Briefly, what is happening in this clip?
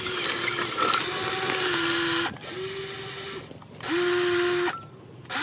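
Electric motors and gearboxes of a radio-controlled excavator whining as it crawls over ballast stones and moves its boom.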